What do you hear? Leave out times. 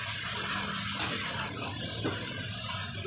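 A long metal ladle stirring vegetables in a large aluminium pot, with a few light knocks and scrapes against the pot, over a steady hiss of the cooking.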